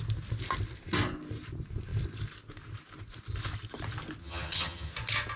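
Newly lit kindling fire in a small steel wood stove, crackling with scattered sharp snaps and pops, along with the knock of sticks being fed into the firebox.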